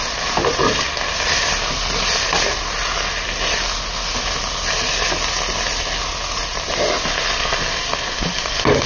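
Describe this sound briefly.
Food frying in a pan.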